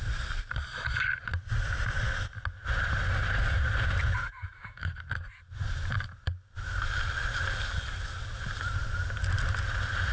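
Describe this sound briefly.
Wind rumbling over a GoPro camera's microphone while skiing, with a steady hiss of skis sliding over snow; the noise drops out briefly a few times.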